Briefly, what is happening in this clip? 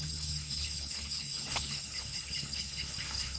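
Crickets and other night insects trilling steadily in two high-pitched bands, the lower one pulsing rapidly.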